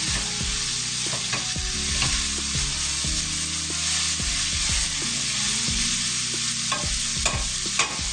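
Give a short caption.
Olive oil sizzling steadily in frying pans of clams and halved cherry tomatoes, while drained spaghetti is stirred and tossed in a pot with a utensil, with irregular scrapes and clicks against the pot.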